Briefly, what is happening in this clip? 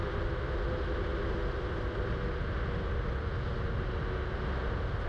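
Electric scooter riding along: a steady whine of several tones from its motors that drifts slowly in pitch, over a continuous low rumble of wind and road.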